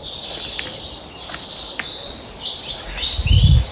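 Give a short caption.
Small birds chirping and calling on and off over a low outdoor hiss.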